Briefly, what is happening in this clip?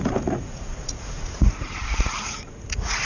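Knocks and clunks of gear and a paddle being handled against a plastic kayak hull.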